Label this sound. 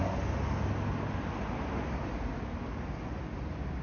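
airliner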